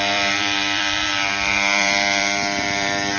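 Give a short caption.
Loud electrical buzzing from arcing inside an opened miniature circuit breaker as it carries fault current.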